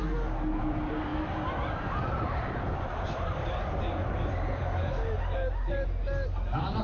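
Riders shouting and screaming on a spinning Mondial Shake R5 fairground ride, over the ride's steady low rumble. The cries swell near the end.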